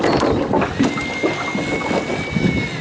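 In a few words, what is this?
fishing reel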